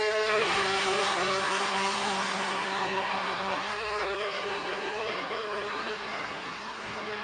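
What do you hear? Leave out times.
Radio-controlled speedboat's motor whining at speed, its pitch stepping up and down with the throttle, over the hiss of water spray from the hull.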